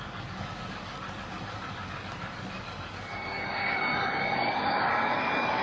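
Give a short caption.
Model train running through a layout tunnel.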